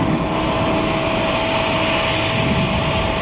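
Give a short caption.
Rolls-Royce Trent 895 turbofans of a Boeing 777-200ER running at low thrust as the airliner taxis: a constant whine at a fixed pitch over a steady rush of engine noise.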